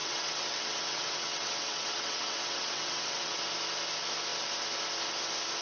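Steady electrical hum over a constant hiss from running computer hardware. It holds unchanged throughout.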